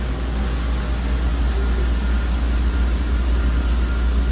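Steady machine-shop background noise: a low rumble under an even hiss, with no distinct events.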